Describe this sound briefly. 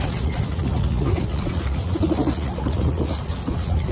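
A group of guinea pigs chewing fresh grass and carrot slices: a faint, steady patter of many small crunching and nibbling sounds.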